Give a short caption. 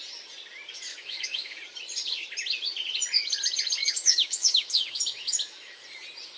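Songbirds singing.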